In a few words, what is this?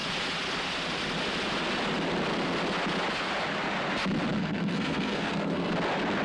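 fireworks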